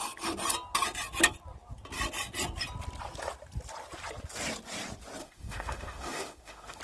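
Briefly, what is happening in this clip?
A steel trowel scraping and mixing wet cement mortar against a metal wheelbarrow pan, in a series of short rasping strokes.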